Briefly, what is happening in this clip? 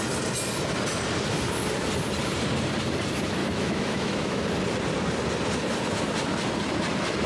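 Freight cars (tank cars, boxcars and covered hoppers) rolling steadily past close by: a continuous loud rumble and clatter of steel wheels on the rails, with clicks as the wheels cross rail joints.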